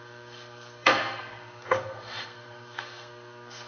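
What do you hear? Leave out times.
Table saw running steadily with an even electric hum. Over it come several short, sharp bursts and clacks as sheet stock is fed across the table into the blade.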